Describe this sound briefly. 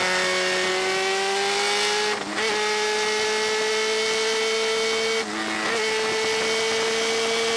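Motorcycle engine running hard at road speed over rushing wind, its pitch creeping slowly upward and breaking or stepping abruptly several times.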